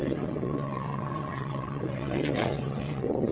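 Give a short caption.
Fishing boat's engine running steadily, an even low hum.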